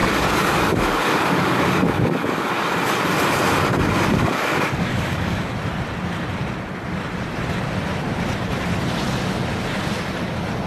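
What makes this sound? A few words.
waves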